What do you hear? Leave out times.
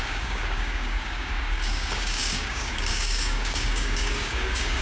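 Steady low rumble with a hiss of background noise, with a few faint clicks.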